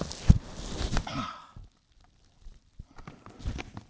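Handling noise as a full-face AGV motorcycle helmet with a lavalier microphone inside it is pulled off the head: rubbing and scraping of the padding, with several knocks, busiest in the first second and a half, then quieter with a few scattered clicks.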